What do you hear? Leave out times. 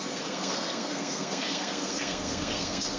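Patties frying in oil in a pan, sizzling steadily with many small crackles over a low steady hum.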